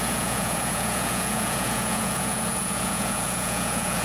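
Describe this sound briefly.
Sakpattana KM-AMT corn combine harvester running steadily as it cuts standing corn: engine and harvesting machinery at a constant pitch.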